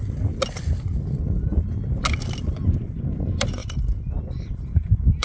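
A small hand pick striking stony soil and rock, four sharp blows about one and a half seconds apart.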